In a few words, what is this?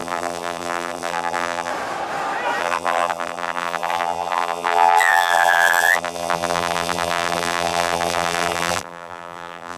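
stadium crowd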